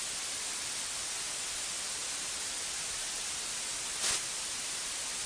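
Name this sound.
microphone hiss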